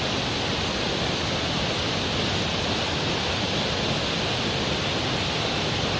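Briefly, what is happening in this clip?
Muddy floodwater of a waterfall in spate rushing over rocks: a steady, unbroken wash of water noise. The river is in flood after a landslide upstream.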